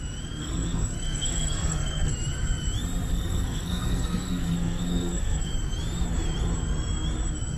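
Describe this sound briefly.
Small electric motor and propeller of a foam control-line model airplane in flight, giving a thin high whine that rises and falls in pitch over and over as it circles.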